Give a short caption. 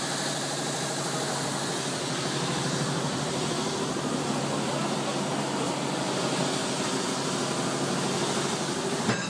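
ERNST deslagging machine running as flame-cut steel rounds pass through its deburring drum, which strips slag from the part edges: a loud, steady noise with a couple of brief knocks.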